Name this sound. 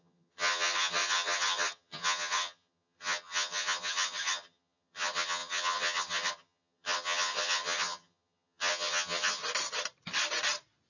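saw file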